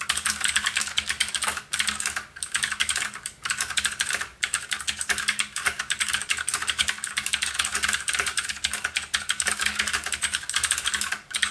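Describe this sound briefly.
Fast two-handed typing on an Ajazz K670T wireless mechanical keyboard with blue clicky switches: a dense, continuous stream of key clicks, a much more muted blue switch than most.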